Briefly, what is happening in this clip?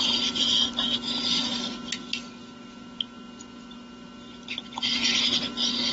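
Pencil in a plastic drawing compass scratching across paper as arcs are swept, in two strokes, with a couple of small clicks between them. The sound is faint.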